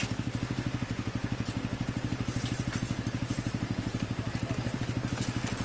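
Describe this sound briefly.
A combustion engine running with a fast, even low throb. It grows louder.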